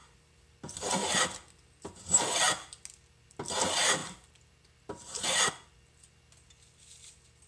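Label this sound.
rasp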